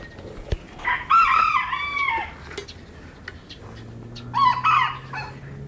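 A Serama rooster crows twice: a longer, multi-part crow about a second in that falls away at its end, and a shorter crow about four and a half seconds in.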